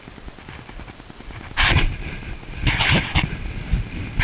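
Handling noise from the camera rubbing and bumping against clothing: a faint low rumble, then a few short knocks and scrapes, the loudest about two seconds in and a cluster around three seconds.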